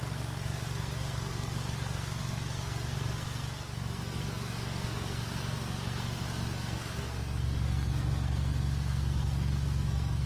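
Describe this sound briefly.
2016 Volkswagen Golf R's turbocharged 2.0-litre four-cylinder, on an APR Stage 2 pop-and-crackle tune, idling steadily.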